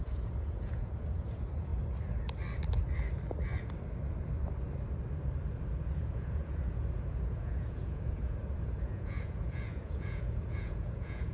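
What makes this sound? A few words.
duck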